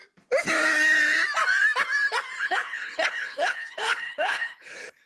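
A person laughing hard: a long run of short, rising "ha" bursts, about two a second, that starts about half a second in and dies away near the end. A wavering, drawn-out voice is heard at the very start.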